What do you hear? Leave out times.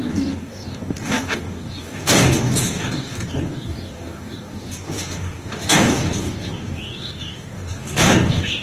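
Rabbits scuffling in a wire-mesh hutch, with a handful of sharp knocks and rattles spread through.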